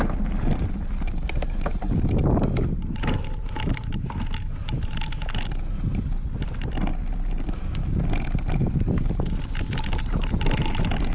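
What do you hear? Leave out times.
Specialized Stumpjumper Evo mountain bike ridden over a dirt trail, picked up by a camera clamped to the handlebar: steady tyre and rolling noise with frequent knocks and rattles as the bike goes over bumps.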